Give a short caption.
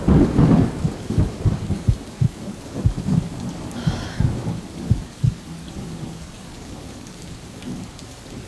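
Thunderstorm.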